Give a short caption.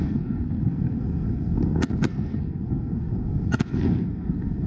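Aerial fireworks.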